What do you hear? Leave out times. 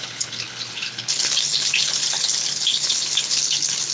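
Batter-coated chicken fillet pieces frying in hot oil in a frying pan.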